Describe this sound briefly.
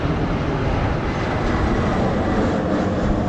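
Jet airliner passing overhead, its engines giving a loud, steady rushing roar.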